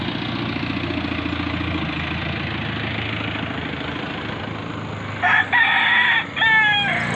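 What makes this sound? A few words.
rooster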